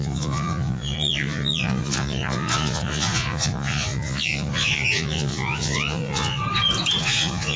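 Rabbits tearing at and chewing a bunch of leafy greens, with leaves rustling and crunching in quick irregular clicks, while small birds chirp in short falling notes now and then, over a steady low hum.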